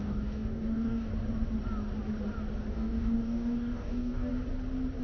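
Street traffic: a motor vehicle's engine humming at one pitch that rises slowly, over a steady low rumble of traffic.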